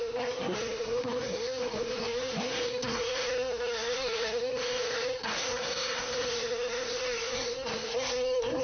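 Canister vacuum cleaner running steadily with a constant whine and hiss of suction, its hose working along a floor grille. Scattered short knocks and clatter are heard over it.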